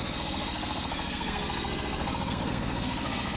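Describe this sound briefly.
Homemade bench circular saw ripping planks of waru wood, driven by an engine that runs steadily with a rapid, even beat.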